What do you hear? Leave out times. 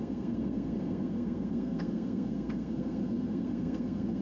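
Excavator's diesel engine and hydraulics running steadily, heard from inside the cab while the machine lifts and swings a concrete block on its hook.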